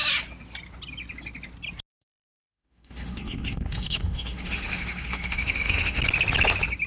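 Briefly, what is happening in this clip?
Small songbirds chirping and twittering at a backyard feeder, with scattered sharp taps.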